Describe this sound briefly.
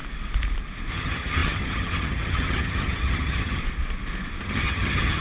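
Wind buffeting the microphone of a moving action camera: a steady, uneven rumble over the noise of travel along a dirt track.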